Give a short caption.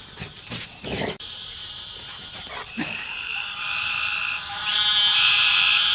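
A loud chorus of frogs calling.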